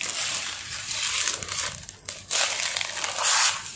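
Clear plastic wrapping crinkling and rustling as it is pulled off a home theatre unit, in uneven bursts that are loudest about two and a half to three and a half seconds in.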